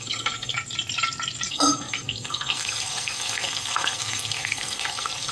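Fish frying in hot mustard oil in a kadhai, the oil sizzling and crackling, growing denser about two and a half seconds in. About one and a half seconds in, a single sharp metallic clank from the slotted steel spatula striking the metal is the loudest sound.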